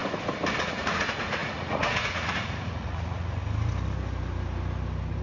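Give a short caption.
Amtrak passenger train's stainless-steel cars passing at speed: a loud rush of wheels on rail with clickety-clack over the rail joints and a few brief whining tones.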